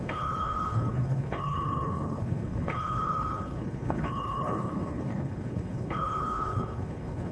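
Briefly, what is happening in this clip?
Street traffic: a steady low rumble with five horn toots.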